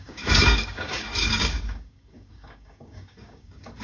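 A laptop charger's cable and plug are handled and rubbed against a wooden desk, with rustling and scraping for about two seconds. After a quiet stretch, a sharp click comes near the end as the plug is pushed into the laptop's charging port.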